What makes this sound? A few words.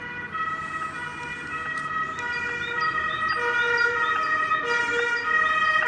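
siren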